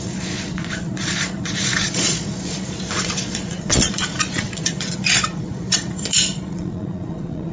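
A metal caulking gun being handled: rustling, then a handful of sharp metallic clicks, the loudest about six seconds in, over a steady low hum.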